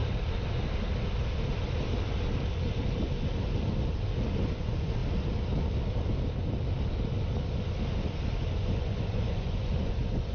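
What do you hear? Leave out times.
Steady low rumble with wind noise on the microphone, with a faint steady hum running through it.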